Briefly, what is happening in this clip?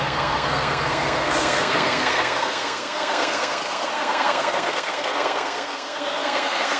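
Metra commuter train passing at speed on the nearest track, its steel wheels running loudly over the rails.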